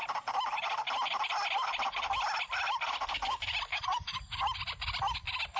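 White-breasted waterhen (kurowak) calls: a dense, harsh, repeated croaking chorus with short wavering notes about twice a second, as played for a lure call. A low rumble joins about two seconds in.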